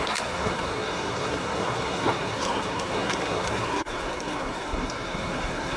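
Steady rush of wind and flowing canal water, with a single sharp click about half a second in.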